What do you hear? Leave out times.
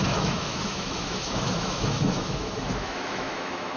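Thunder rumbling over steady rain.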